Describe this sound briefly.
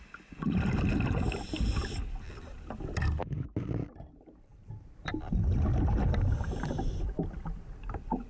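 Underwater recording.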